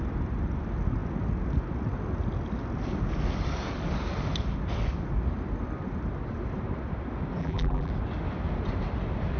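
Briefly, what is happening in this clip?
Elevated subway train running on the tracks, a steady low rumble.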